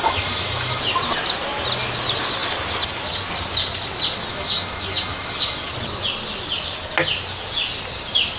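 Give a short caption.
A handheld angle grinder with a green polishing disc runs against a steel knife blade with a steady, slightly wavering whine.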